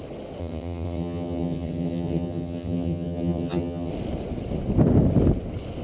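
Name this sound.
wind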